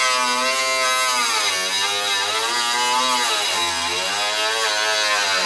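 Pneumatic cut-off wheel cutting through rusted sheet steel of a car's rear quarter panel: a steady high whine with hiss, its pitch sagging about three times as the wheel bites into the metal, then recovering.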